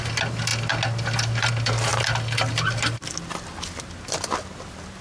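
Socket ratchet clicking in quick, irregular strokes as bolts are run into a Jandy variable speed pool pump's housing. A steady low hum underneath cuts off suddenly about three seconds in.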